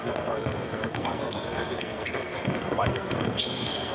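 A basketball bouncing on a hardwood court, with sharp irregular knocks from the ball and footfalls. Sneakers squeak briefly a couple of times.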